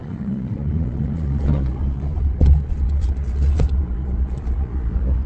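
Steady low rumble of a car, with a heavy thump about two and a half seconds in and a sharper knock about a second later.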